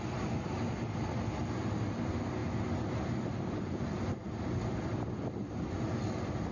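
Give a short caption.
Car driving at speed on a highway, heard from inside the cabin: steady engine hum with road and wind noise.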